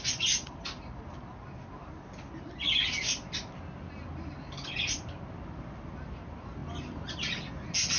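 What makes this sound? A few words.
budgerigar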